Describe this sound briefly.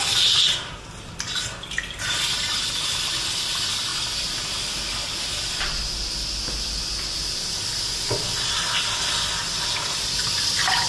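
Running tap water for a hair wash, splashing unevenly for a long middle stretch.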